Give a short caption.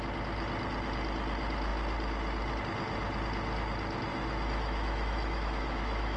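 Yanmar 6CZ six-cylinder turbocharged marine diesel running steadily on its test run after servicing.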